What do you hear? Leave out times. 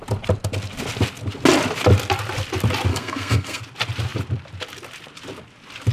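Rummaging through a trash can: a black plastic bin liner and paper bags rustling and crinkling.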